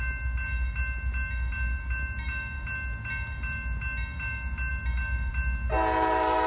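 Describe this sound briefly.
Diesel freight locomotive sounding its multi-note air horn in four blasts as it approaches: long, short, long, short.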